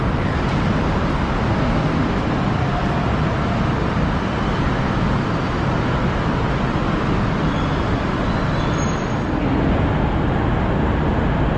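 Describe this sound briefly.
Steady rumble of idling engines and traffic: a low engine hum under an even wash of noise.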